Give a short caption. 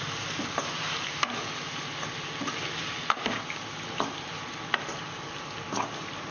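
Chicken feet in masala frying and sizzling in a metal pot, with scattered clinks of stirring against the pot.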